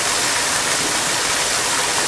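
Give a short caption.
Fountain water jets and a falling curtain of water splashing steadily into a shallow basin, a dense even hiss of splashing water.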